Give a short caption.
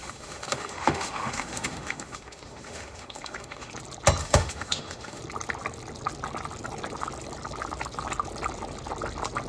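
Beef broth boiling hard with rice in a wide pan, bubbling and crackling as the rice cooks and soaks up the broth. A few sharp knocks cut in.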